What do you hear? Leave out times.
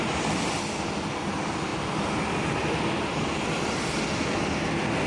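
An Airbus A320-216's twin CFM56 turbofan engines running steadily at low taxi power as the airliner taxis after landing: a continuous jet rush and rumble.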